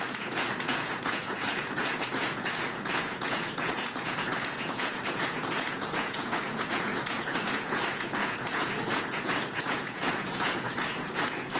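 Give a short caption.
Audience applause, a dense, steady clapping.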